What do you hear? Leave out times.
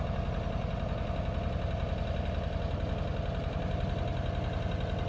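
An engine running steadily at idle, with a rapid, even pulse and a steady tone above it.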